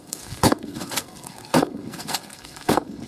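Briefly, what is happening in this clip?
Sabotted .44 Magnum rounds firing, each a sharp report that sounds more like a .223 than a normal .44 Magnum.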